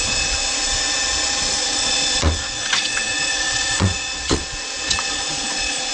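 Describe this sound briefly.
A meat cleaver chopping through fish on a cutting board: a series of irregular hard knocks.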